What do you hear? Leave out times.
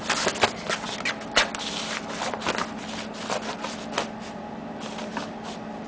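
Irregular rustling, scratching and crackling of the yellow nylon cover of an Undercover Mouse cat toy as hairless kittens paw and pounce at it, with a faint steady hum underneath.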